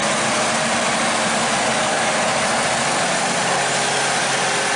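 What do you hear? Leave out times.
New Holland tractors' diesel engines running hard as the tractors push and pack corn silage with front blades on the silage pile.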